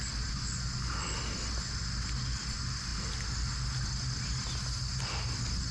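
Steady high insect chirring, like crickets, over a low steady rumble, with one faint click about four and a half seconds in.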